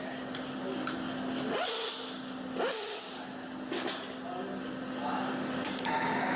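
Engine assembly-line workshop noise: a steady machine hum, with three sharp metallic clinks about a second apart as metal parts are handled. The background grows louder and busier near the end.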